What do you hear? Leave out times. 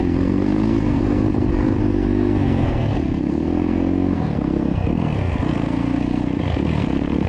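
Trail motorcycle with an aftermarket titanium-look exhaust running under way, heard from the rider's seat.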